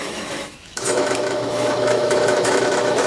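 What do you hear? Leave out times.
Electric drill running steadily while a twist bit bores into a hardwood knife-handle block, with a constant motor hum under the cutting.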